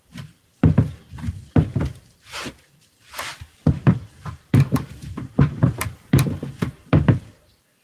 Boot Footsteps on wooden surface
Performed Foley recording for picture of a man who walks slowly in his old abandoned camping hut/house. There's walking, stopping and some foot scrapes as well. Might be useful!
Sennheiser 416 into UAD Solo 610 Tube preamp.
abandoned, boots, feet, floor, foot, footsteps, hollow, hut, man, old, scrape, slowly, surface, walk, walking, wood, wooden